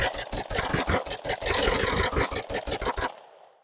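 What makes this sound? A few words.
gunshot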